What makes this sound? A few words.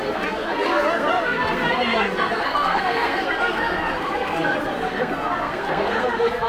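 crowd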